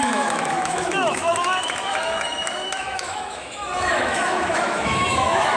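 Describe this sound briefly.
Basketball game in a school gymnasium: the ball bouncing on the hardwood court and sneakers squeaking, over steady crowd chatter that echoes in the hall.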